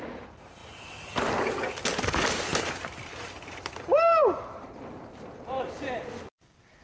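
A mountain bike crashing on a dirt trail: rough scraping and several sharp knocks as the bike goes down. About a second later comes one loud shout that rises and falls in pitch, then a fainter cry, and the sound cuts off suddenly near the end.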